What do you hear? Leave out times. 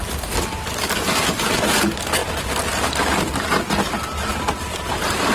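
Aluminium tin foil crinkling in quick, irregular crackles as it is peeled open and pulled off food on a grill.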